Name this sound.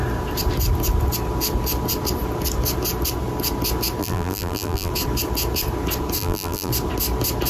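pastel pencil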